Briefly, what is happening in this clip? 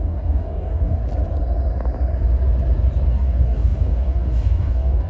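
GE ES44AC diesel-electric locomotive running light, its diesel engine rumbling steadily as it approaches.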